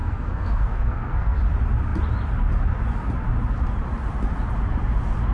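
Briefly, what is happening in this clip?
Outdoor park ambience: a steady low rumble and hiss.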